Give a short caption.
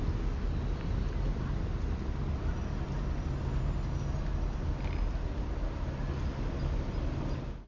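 Roadside ambience: a steady low rumble of traffic on the road beside the pavement.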